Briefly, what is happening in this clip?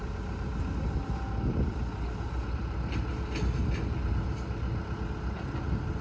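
2006 John Deere 310G backhoe loader's diesel engine running under hydraulic load as the backhoe boom, dipper and bucket are worked, with scattered knocks from the moving arm.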